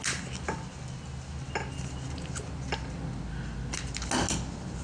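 Small scissors snipping horsehair fishing line: a sharp click just after the start, light ticks of handling, then two sharp snips a little after four seconds.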